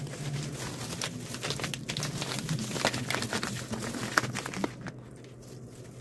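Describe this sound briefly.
Rustling and crinkling of packaging with light clicks and knocks while a white powder is measured into a glass measuring cup.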